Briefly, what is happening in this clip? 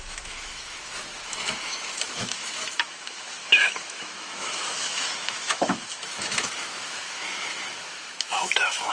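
Hunters whispering in a deer blind, with scattered light clicks and taps.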